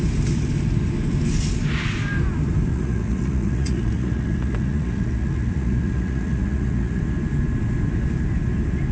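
Steady low rumble of an Airbus A330 airliner's jet engines and airflow heard inside the passenger cabin, with a faint steady high whine over it.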